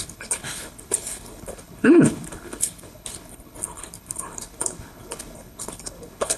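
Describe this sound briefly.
Close-up chewing of a soft red bean bun: many small, wet mouth clicks and smacks throughout.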